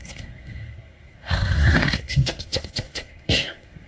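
Dry hoya leaves and stems rustling and crackling as fingers handle them and pull them off the plant, with a run of short crackles and a louder brushing rustle. A brief low hum comes near the end.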